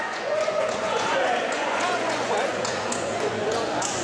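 Background voices of spectators and competitors chattering in a large sports hall, with several sharp knocks in the second half.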